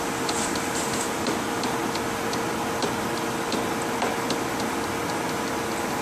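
A series of light, irregular clicks and taps, most likely a fingertip tapping and dragging on the SMART Board's interactive surface, over a faint steady hum.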